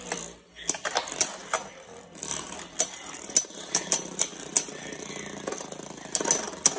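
Two Beyblade spinning tops whirring in a plastic stadium, with a steady grinding rasp from their tips on the plastic and irregular sharp clacks as they strike each other and the stadium wall.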